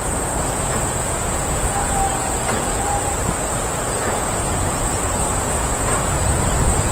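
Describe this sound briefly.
Steady, high-pitched drone of insects, with a faint low rumble beneath.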